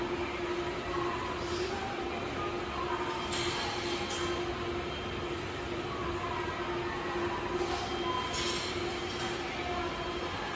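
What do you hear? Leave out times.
Railway station ambience: a steady rumble with a constant hum and a few faint clicks scattered through.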